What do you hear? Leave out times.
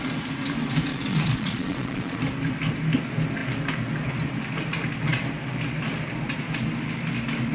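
HO scale model trains running on the layout's track: a steady low motor hum with many irregular small clicks as the wheels pass over the rail joints.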